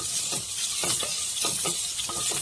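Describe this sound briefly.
Diced beetroot and onion sizzling in sesame oil in a metal pan while a wooden spatula stirs them, scraping and tapping against the pan in quick, irregular strokes over a steady hiss.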